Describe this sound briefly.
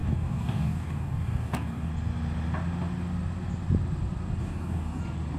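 Diesel engines of a Volvo tracked excavator and a dump truck running steadily, while the excavator bucket drops demolition debris into the truck bed.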